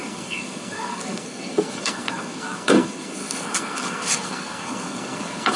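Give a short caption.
Irregular clicks and taps of a screwdriver working at the seam of a Sharp twin-tub washing machine's plastic top panel, prying it loose. The taps come in small clusters.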